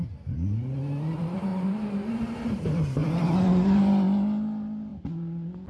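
Rally car engine accelerating hard as the car passes close by: the pitch climbs, drops once at an upshift about two and a half seconds in, then climbs again to its loudest and fades as the car goes away. Near the end the sound cuts abruptly to another engine running more steadily.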